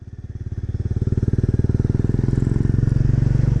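Kawasaki 250TR's air-cooled single-cylinder four-stroke engine running steadily at low revs with an even, pulsing exhaust beat, fading in from silence over the first two seconds.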